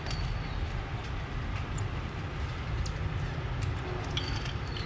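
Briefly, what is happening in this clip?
Marmosets clambering over a wooden crib rail and the wall: scattered faint clicks and scratches, and a few brief high chirps, over a steady low rumble.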